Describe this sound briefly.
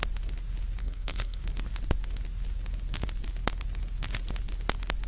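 Crackling static.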